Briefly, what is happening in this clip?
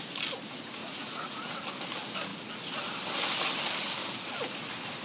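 Leafy garden greens rustling and stems snapping as arugula is picked by hand.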